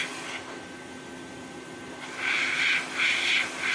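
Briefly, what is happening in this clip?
Hot air rework station blowing at 440 degrees and 120 litres a minute onto a laptop motherboard chip to melt it free.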